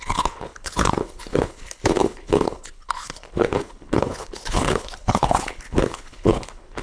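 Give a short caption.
Ice cubes bitten and chewed close to the microphone.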